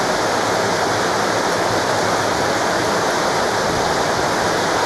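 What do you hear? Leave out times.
Very heavy rain pouring down, a loud, steady, unbroken rush of water.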